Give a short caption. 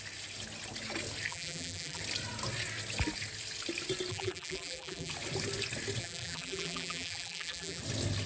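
Liquid trickling and splashing: dark sweet-and-sour pickling brine, stirred with a ladle in a steel pot and poured into a glass jar of striped cucumber pieces and chillies.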